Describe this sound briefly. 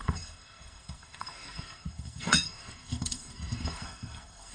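Hard plastic body of a Nespresso Inissia coffee machine being handled on a table.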